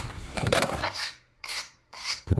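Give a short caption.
Skateboard wheels rolling on concrete with the clatter and knocks of the board, in several short clips that cut off abruptly.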